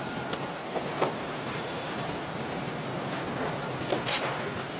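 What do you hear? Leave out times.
Chrome Škoda car badges being fitted by hand: a handful of sharp clicks and snaps as the lettering is set into a plastic jig and the emblem is pressed into place, over a steady hiss.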